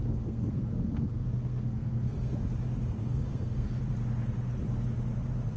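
Boat's outboard motor idling steadily with a low, even hum.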